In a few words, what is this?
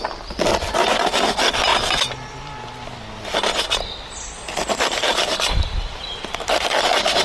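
knife chopping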